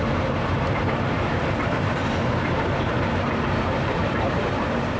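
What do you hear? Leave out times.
Cargo ship's diesel engine running steadily, a low hum with a busy rattling clatter over it.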